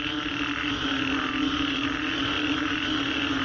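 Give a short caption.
A chorus of many frogs calling after a storm: a steady low band of calls under a higher chorus of fast, evenly repeated pulses.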